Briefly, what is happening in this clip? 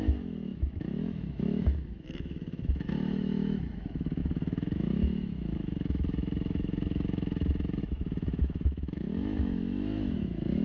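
Motocross bike engine heard close up from the rider's own helmet camera.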